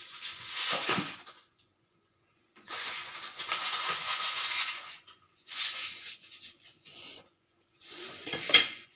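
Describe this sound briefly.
Cardboard box and paper packaging rustling as hands unpack small brass shower fittings, in short spells with pauses between them.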